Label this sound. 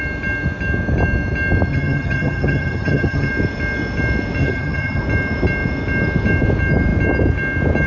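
level crossing bell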